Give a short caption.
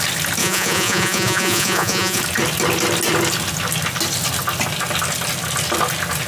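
Hot oil sizzling and crackling with many small pops as breadcrumb-coated chicken and potato balls deep-fry in a pan.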